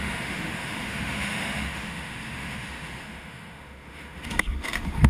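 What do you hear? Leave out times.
Motorcycle riding at speed, its engine and a steady wind rush on the helmet microphone.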